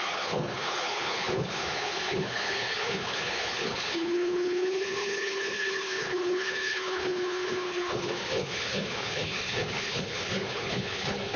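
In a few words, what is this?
steam train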